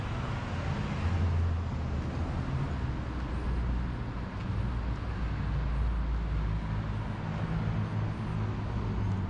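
Street traffic: motor vehicles running past with a steady low engine rumble.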